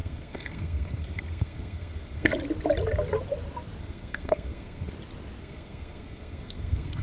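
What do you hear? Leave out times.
Muffled low rumble of river water moving past a camera housing held underwater.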